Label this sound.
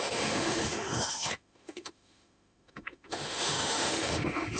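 box cutter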